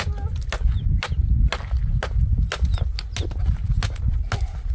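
A hammer striking rock with sharp, evenly paced blows, about two a second, over a steady low rumble.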